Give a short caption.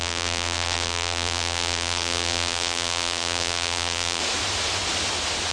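Steady, even hiss of outdoor background noise.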